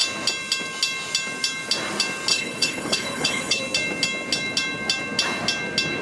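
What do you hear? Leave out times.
Edison steam locomotive running.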